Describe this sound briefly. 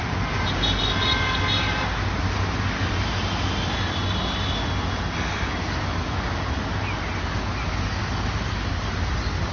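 Diesel locomotive hauling a container freight train on its approach.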